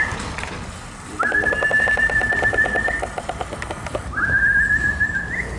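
A person whistles a steady high note three times, each held for a second or two and lifting slightly at the end, calling returning racing pigeons down into the loft. A rapid run of clicks sounds under the second whistle.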